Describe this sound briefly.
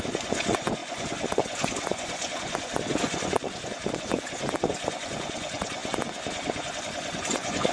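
Fishing reel being wound in with a steady whirring, with scattered small clicks and knocks.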